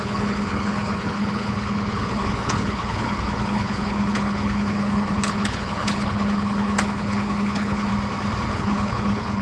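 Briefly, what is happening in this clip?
Skip loader lorry's diesel engine running with a steady hum while its hydraulic arms lift and tip a skip, with a few sharp clicks.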